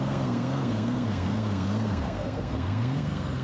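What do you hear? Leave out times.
John Deere Super Farm pulling tractor's turbocharged diesel engine at full power during a pull, heard from the driver's seat.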